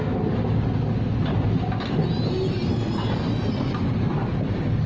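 Hydraulic crawler excavators running steadily, their diesel engines humming under a dense metallic clatter, with a faint high squeal about two to three seconds in.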